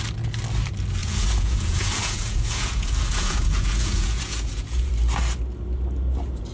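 Paper sandwich wrapper rustling and crinkling as it is folded up and handled, with sharp crackles, over a low steady hum. The rustling stops about five and a half seconds in, leaving a few light clicks.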